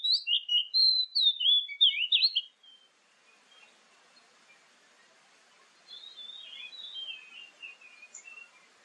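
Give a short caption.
Oriental magpie-robin singing: three loud bursts of clear, rapid notes that glide up and down, with quieter, softer warbling phrases in between.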